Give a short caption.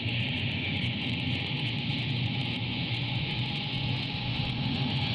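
Recorded F-14 Tomcat jet takeoff with afterburner played through the display's loudspeaker.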